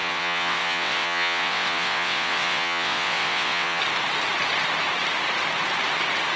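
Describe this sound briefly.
Steady rainfall: an even hiss with light droplet ticks scattered through it.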